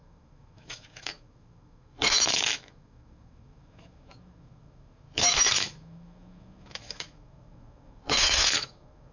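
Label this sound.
knife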